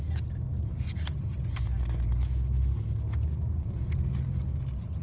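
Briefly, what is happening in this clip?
Bus engine and road drone heard from inside the passenger cabin.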